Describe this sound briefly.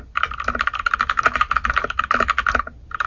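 Fast typing on a GK61x mechanical keyboard with Tealios v2 linear switches lubed with Krytox 205g0 in an aluminum plate, lubed Durock plate-mount stabilizers and PBT cherry-profile keycaps. A dense run of clacky keystrokes, with a few brief pauses.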